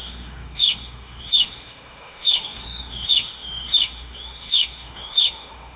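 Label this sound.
birds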